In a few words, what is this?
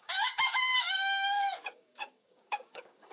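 rooster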